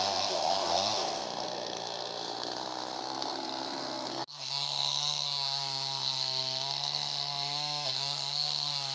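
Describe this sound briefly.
58cc two-stroke chainsaw running at high revs while cutting wood, its pitch wavering up and down as the chain takes the load.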